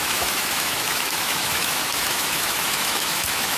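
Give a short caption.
Steady rain falling on a wet surface.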